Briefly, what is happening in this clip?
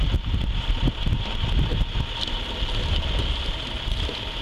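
Engines of a line of self-propelled railway track maintenance machines running as they roll slowly past.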